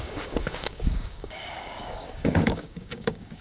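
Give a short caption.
Jingling metal clinks and knocks of gear being handled.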